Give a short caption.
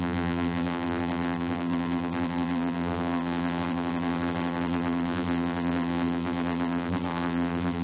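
Helimax Form 500 quadcopter's electric motors and propellers buzzing loudly in flight, heard close up from the onboard camera, the pitch wavering up and down as the motors change speed.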